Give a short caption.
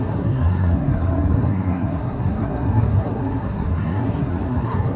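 Insects trilling steadily in a high, even chorus.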